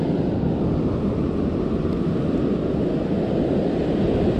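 Breaking surf at the water's edge with wind buffeting the microphone: a steady, low rushing noise.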